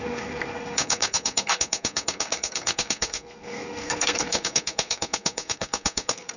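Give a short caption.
Hand tools and metal parts being worked on a lathe's cast-iron quick-change gearbox.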